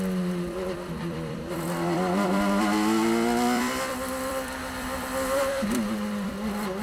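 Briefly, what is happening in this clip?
Radical SR3 XX race car's 1500 cc four-cylinder engine heard from the open cockpit at racing speed. Its pitch climbs under throttle and sinks under braking, again and again, with sudden drops at gear changes.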